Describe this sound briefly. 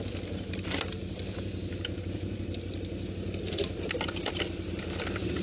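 Large touring motorcycle's engine running at low speed as it is ridden along a rough grass track, its note rising and falling with the throttle.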